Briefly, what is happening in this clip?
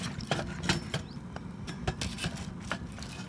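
Split kindling crackling and popping as it catches in a small steel twig stove, with wooden clacks as sticks are set into it. A steady low rumble runs underneath.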